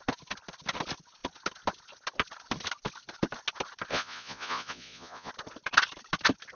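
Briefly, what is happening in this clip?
Hand plastering: a plastering blade clicking and scraping against the wall as putty is spread, in a quick irregular run of sharp ticks.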